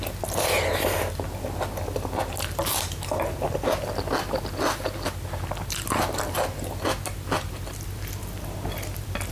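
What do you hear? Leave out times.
Close-miked eating sounds: irregular chewing, crunching and wet mouth clicks as rice and kadhi curry are eaten by hand.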